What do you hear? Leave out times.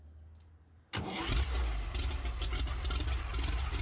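Aero engine in a vintage car chassis starting: a short low churn of cranking.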